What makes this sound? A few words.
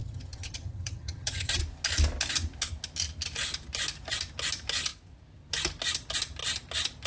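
vegetable peeler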